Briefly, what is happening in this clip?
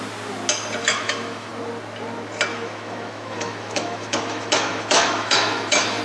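A hammer striking a steel hinge pin to drive it down into the bushings of a welded steel hinge, metal on metal with a short ring after each blow. A few light, spaced taps come first.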